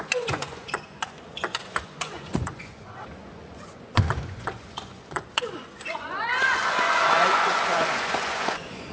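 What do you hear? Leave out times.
Table tennis play: a string of quick, sharp clicks as the ball strikes the paddles and the table, with crowd voices in the background.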